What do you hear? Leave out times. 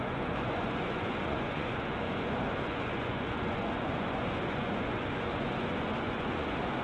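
Multiplex Xeno RC flying wing in flight, heard from its onboard camera: the electric motor and propeller with rushing air, a loud steady noise with a faint steady whine running through it.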